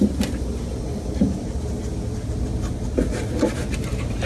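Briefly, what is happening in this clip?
A dog's paws and nails tapping and scuffing on the floor as it moves about: faint scattered taps.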